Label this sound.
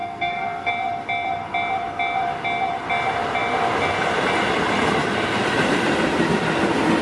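railroad crossing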